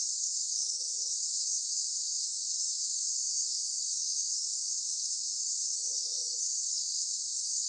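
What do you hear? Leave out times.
A steady, high-pitched chorus of insects.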